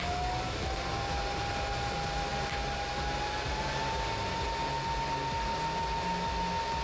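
Electric arc welding: a steady hissing crackle from the arc, with a steady whine underneath that climbs slightly in pitch in the first second.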